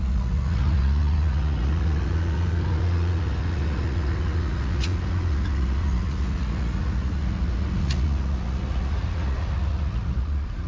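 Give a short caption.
Modified off-road four-wheel drives crawling up a rock ledge, engines revving up and down, more than one engine heard at once.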